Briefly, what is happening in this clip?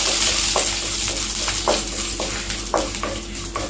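Tempering sizzling in hot oil in a non-stick kadai: mustard seeds, urad dal, dried red chillies and curry leaves frying while a wooden spatula stirs them.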